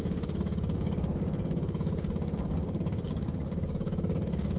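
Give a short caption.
Small outrigger fishing boat's engine running steadily at trolling speed, an even drone that does not change.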